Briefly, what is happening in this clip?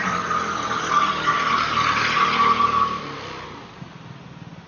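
A motor vehicle passing close by.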